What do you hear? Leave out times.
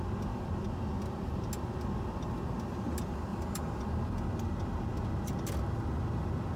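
Steady low road and engine rumble heard from inside a car's cabin.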